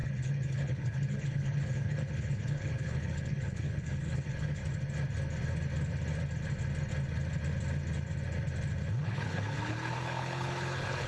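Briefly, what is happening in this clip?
An 850 hp 1968 Firebird drag car's engine, heard from inside the cabin. It runs at a steady low idle.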